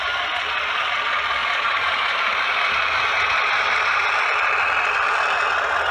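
OO gauge model freight train, hauled by a DCC sound-fitted diesel locomotive, running past with its wagons' wheels rattling and clattering on the track. It grows louder toward the middle and eases off near the end.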